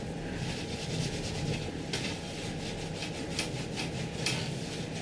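Cloth wiping the aluminium print bed of a Creality CR-10 3D printer clean with isopropyl alcohol: continuous rubbing strokes, a few of them sharper, about one and a half, three and four seconds in.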